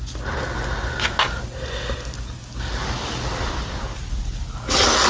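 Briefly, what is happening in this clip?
Close-miked chewing of fried bean curd sushi and instant ramen noodles: many small wet clicks and smacks of the mouth.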